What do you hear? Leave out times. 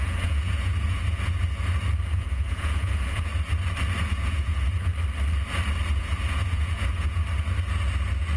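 Motorcycle cruising at a steady speed, heard from a camera mounted behind its windscreen: an even, loud rush of wind and engine noise with no clear change in engine speed.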